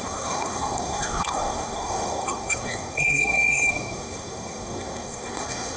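Australian ringneck (twenty-eight) parrots calling: two short whistled notes at the same pitch in quick succession about halfway through, after some softer chirps. A single sharp click comes a little under one and a half seconds in.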